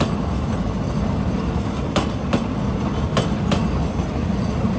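Railway passenger coaches rolling past, their steel wheels clacking sharply over a rail joint whose bolts are loose. The clacks come in pairs as each bogie's two axles cross the joint, over a steady rolling rumble.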